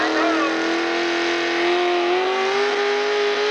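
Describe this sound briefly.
Modified four-wheel-drive pulling truck's engine revving up as the truck pulls a weight-transfer sled.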